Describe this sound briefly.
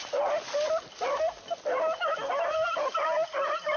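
A pack of beagles baying while running a rabbit.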